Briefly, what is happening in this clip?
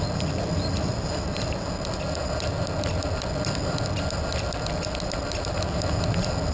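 Multicopter motors and propellers running steadily in a hover, a constant hum over a low rumble.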